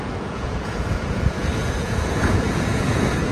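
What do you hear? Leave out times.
Small waves breaking and washing up a sandy beach in a steady surf wash, with wind rumbling on the microphone.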